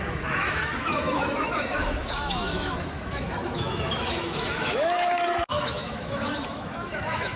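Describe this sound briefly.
Basketball being dribbled on a hardwood gym floor during play, with players and spectators calling out, echoing in a large gym.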